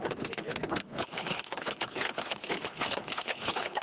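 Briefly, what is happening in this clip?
Hailstones pelting a vehicle's roof and windshield, heard from inside the cab: a dense, unbroken clatter of impacts.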